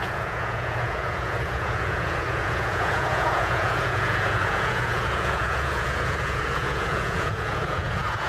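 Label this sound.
wind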